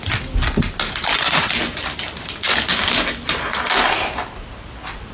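Wrapping on a layered surprise ball crinkling and crackling as it is peeled off by hand, in quick runs of crackles, loudest in the middle and dying away near the end.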